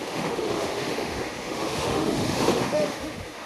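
Small waves washing up and draining back on a sandy beach, mixed with wind buffeting the microphone. The wash swells to its loudest about two and a half seconds in.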